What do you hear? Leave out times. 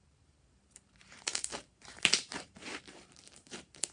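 Fluffy slime being pressed and stretched by hand.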